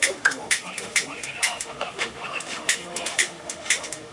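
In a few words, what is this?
clapping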